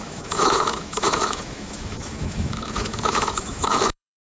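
Sped-up forest sound from a nest camera: a dense run of small clicks and rattles with short high chirps over it. It cuts off abruptly to dead silence about four seconds in.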